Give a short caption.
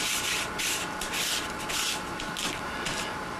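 Fingers dabbing and rubbing paint across a sheet of paper.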